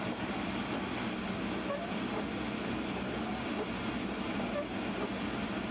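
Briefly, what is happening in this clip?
Honda CR-V's defroster blower running at full blast, a loud, steady rush of air filling the cabin.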